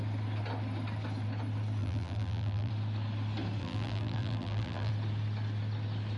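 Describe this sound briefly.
Isuzu Elf dump truck's diesel engine running steadily while its tipper bed is raised to dump soil.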